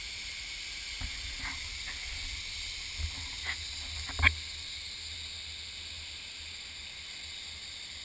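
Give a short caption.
Shallow stream running over rock slabs, a steady hiss of flowing water.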